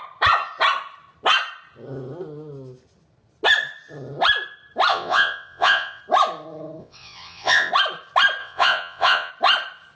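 Shih tzu barking in quick strings of sharp barks, about three a second, with a short low growl about two seconds in before the barking starts again.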